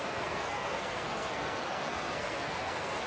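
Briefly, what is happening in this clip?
A rocky stream running over small cascades: a steady, unbroken rush of water.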